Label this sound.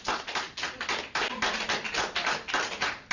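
clapping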